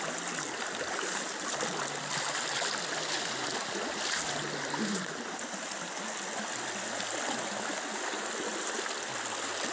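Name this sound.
river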